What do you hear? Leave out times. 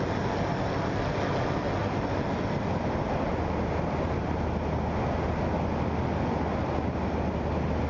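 Quicksilver ultralight's engine and pusher propeller running steadily in flight, mixed with rushing air on a wing-mounted microphone.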